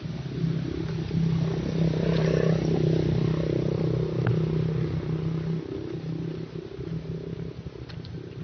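A motor vehicle's engine running steadily, louder through the first half, then fading away after about six seconds. A single sharp click sounds about halfway through.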